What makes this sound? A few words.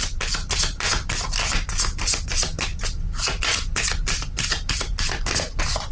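playing cards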